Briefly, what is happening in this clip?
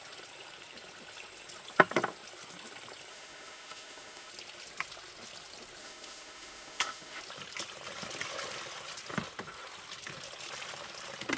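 Dishes being washed by hand in a plastic basin: water splashing and pouring, with scattered sharp knocks of ceramic bowls and plastic dishes against each other and the basin.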